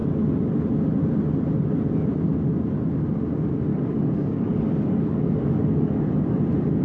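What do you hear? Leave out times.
Steady cabin noise inside an Airbus A321-200 in its climb after take-off: a steady, even roar of the jet engines and airflow, heard from a window seat beside the wing.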